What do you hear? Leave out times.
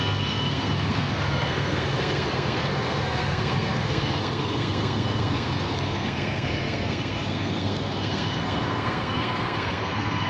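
Diesel semi-tractor hauling a loaded shipping container.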